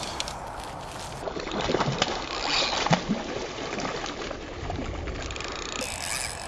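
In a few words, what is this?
fish splashing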